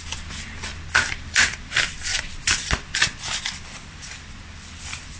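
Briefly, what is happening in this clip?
A deck of oracle cards being shuffled by hand: a faint, irregular run of soft card flicks and snaps.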